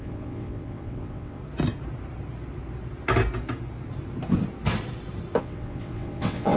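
Kitchen handling sounds: scattered knocks and clatters, starting about one and a half seconds in and loudest near the end.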